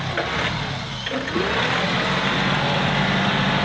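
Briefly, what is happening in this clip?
John Deere 2038R compact tractor's three-cylinder diesel running steadily as it drives away from the dropped mid-mount mower deck.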